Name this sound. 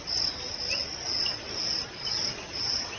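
cricket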